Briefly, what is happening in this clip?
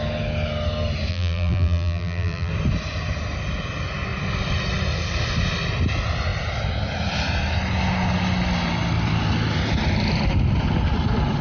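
DA-200 four-cylinder boxer gas engine of a 40%-scale Extra 330 LX model airplane, running at low throttle on its landing approach. Its propeller drone glides down and back up in pitch as the plane banks around and comes in low over the runway.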